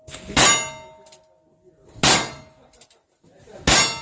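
Three revolver shots about a second and a half apart, each met at once by the ringing clang of a steel target being hit, the ring hanging on between shots.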